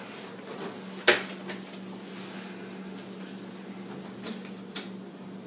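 Kitchen handling knocks as a hot metal baking tray and the oven are handled: one sharp knock about a second in, the loudest, and a few lighter clicks near the end, over a steady low hum.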